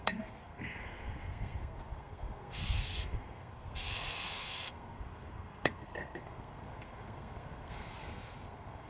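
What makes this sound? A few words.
aerosol spray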